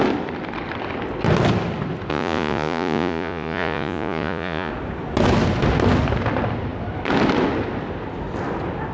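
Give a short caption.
Aerial fireworks shells bursting overhead in an irregular series of about a dozen bangs, each trailing off in a rumble.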